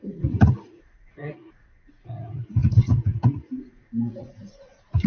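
Indistinct talking in short phrases, with a few sharp clicks of computer keyboard keys being typed.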